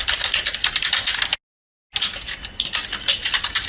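Fast typing on a computer keyboard: a quick run of key clicks, broken once by about half a second of dead silence one and a half seconds in.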